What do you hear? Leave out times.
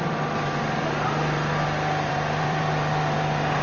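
Heavy truck's diesel engine idling with a steady low hum.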